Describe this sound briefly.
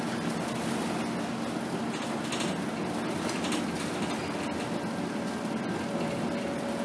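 2010 Scania K280 city bus's diesel engine and road noise heard from inside the passenger cabin while the bus drives, a steady hum with scattered light rattles.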